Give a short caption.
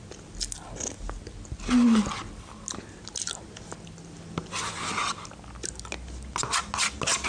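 Close-miked eating sounds: chewing and wet mouth clicks as tomato soup is eaten from a wooden spoon, with several short sips spread through.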